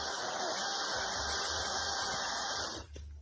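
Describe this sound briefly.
DeWalt cordless electric chainsaw running at full speed as it cuts into a log.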